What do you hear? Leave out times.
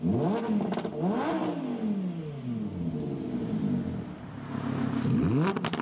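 2015 Lamborghini Huracán LP610-4's 5.2-litre V10 being revved while parked in Sport mode.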